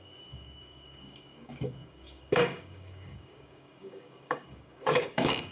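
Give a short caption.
A thick wooden board being slid, rubbed and turned by hand on an MDF machine table: scraping rubs of wood on wood, broken by several knocks as it is shifted and set down.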